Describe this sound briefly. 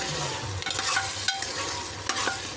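Mutton trotters (paya) sizzling in hot oil in a pressure cooker while a steel spoon stirs and scrapes through them, with a few knocks of the spoon against the pot. The meat is being fried with onions and ginger-garlic paste.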